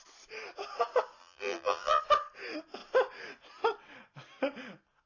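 A man giggling and laughing excitedly in a run of short, breathy bursts.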